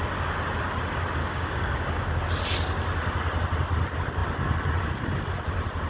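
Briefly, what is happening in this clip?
Diesel locomotive rumbling steadily as it creeps toward the crossing.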